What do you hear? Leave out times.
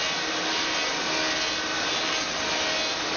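Elio Valeri 4M/65E wood copy lathe running, its turning and sanding heads working a wooden blank.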